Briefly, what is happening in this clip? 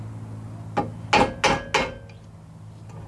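Metal-on-metal hammer taps on a screwdriver levering the grease cap off a car's wheel hub, in quick runs of ringing strikes.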